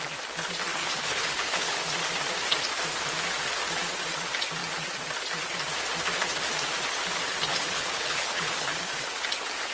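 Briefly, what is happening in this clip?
Steady rain noise with faint scattered drip ticks.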